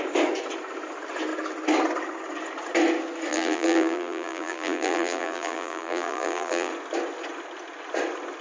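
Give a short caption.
Diesel engines of a JCB backhoe loader and a farm tractor running, with scattered sharp knocks and clatters.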